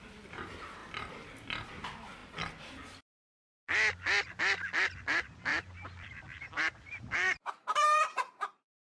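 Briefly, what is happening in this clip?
Farm animal calls cut one after another: pig grunting.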